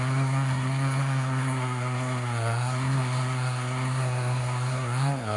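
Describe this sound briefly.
Chainsaw running at full throttle through a felling cut at the base of a tree trunk, its pitch wavering as the chain bites.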